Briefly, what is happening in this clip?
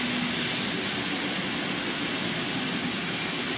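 Model train running on its layout track.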